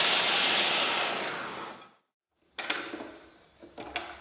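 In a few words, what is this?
jeweller's saw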